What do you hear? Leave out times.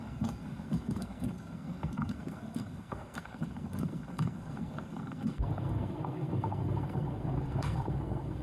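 Cubed potatoes dropping from a bowl into a pot of boiling water: a quick run of plops and splashes.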